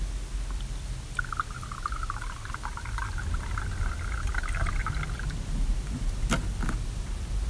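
Liquid being poured into a container for about four seconds, starting a second in, followed by two short knocks.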